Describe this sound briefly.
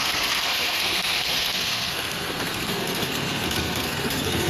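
N gauge model diesel locomotive running along the track with its train of cars: a steady hissing whir from the small motor and the wheels on the rails, with fine rapid clicking.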